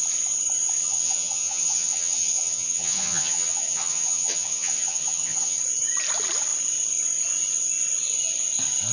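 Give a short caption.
Water splashing and sloshing in the shallows as a hooked snakehead (haruan) is fought and landed.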